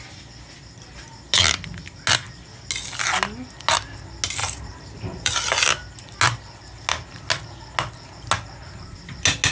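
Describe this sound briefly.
Scattered clinks and scrapes of a utensil against a cooking pot, with quiet gaps between them.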